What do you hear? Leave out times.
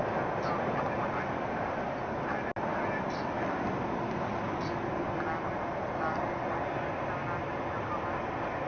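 Boeing 787 Dreamliner's twin turbofan engines running at taxi power as it rolls onto the runway.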